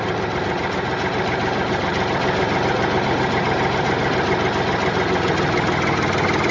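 A heavy engine running steadily, like a tractor engine at idle, cutting in abruptly and holding at an even level throughout.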